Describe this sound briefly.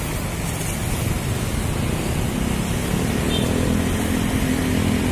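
Steady outdoor background noise: wind rumbling on the microphone over distant road traffic.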